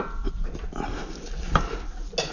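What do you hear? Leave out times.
A busy run of irregular metallic clicks, clanks and rattles as hand tools and a car's front CV axle are worked on and handled.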